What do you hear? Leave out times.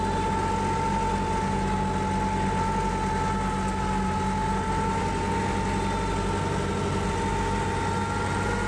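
T-40 tractor's air-cooled diesel engine running steadily under load while pulling a harrow, heard from inside the cab, with a steady high whine over the low rumble.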